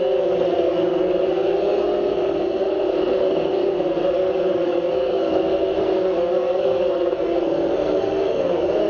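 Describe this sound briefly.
FPV quadcopter's electric motors and propellers: a steady rattly buzz.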